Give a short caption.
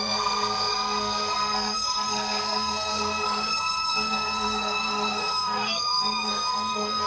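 Fire engine sirens sounding continuously.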